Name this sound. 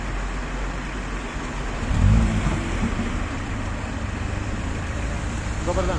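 road traffic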